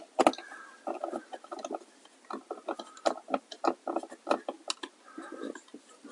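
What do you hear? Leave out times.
Quarter-inch stubby gearless ratchet with a 5.5 mm socket backing out the mounting screws of a faulty HVAC blend door (recirculation) actuator under the dash: faint, irregular clicks in quick runs with short pauses.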